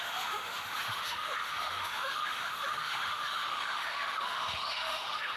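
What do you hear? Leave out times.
A shed full of caged kampung chickens clucking and calling together: many short, overlapping calls in a continuous chatter.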